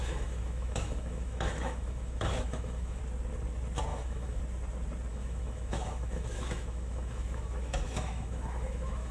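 Metal spatula stirring tofu cubes in simmering coconut milk in a wok, tapping and scraping the pan in about ten sharp, irregular clicks, the loudest just at the start, over a faint steady sizzle.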